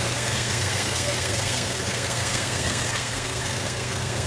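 Sliced onion and garlic sizzling steadily in hot oil in a wok on high heat, with a steady low hum underneath.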